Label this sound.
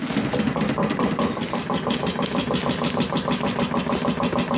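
toy washing machine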